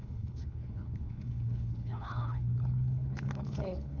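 A vehicle's low engine rumble that swells in the middle, under a child's high shout, with a few sharp clicks near the end.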